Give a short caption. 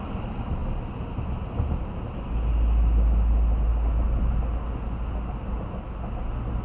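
Vehicle driving at highway speed: steady road and engine noise, with a low engine drone that shifts pitch a few times.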